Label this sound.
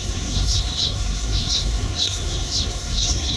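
bird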